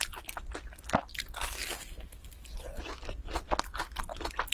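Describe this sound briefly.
Close-up crunching bites and chewing of breaded, deep-fried croquettes, a dense run of crisp crackles from the fried crust, over a steady low hum.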